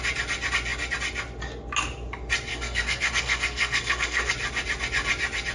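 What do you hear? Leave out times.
Citrus being zested on a fine hand grater.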